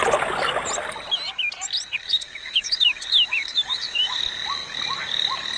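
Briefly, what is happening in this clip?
A frog chorus.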